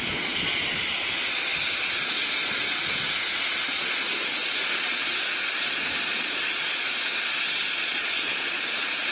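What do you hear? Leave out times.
Ground fountain fireworks spraying sparks with a loud, steady hiss.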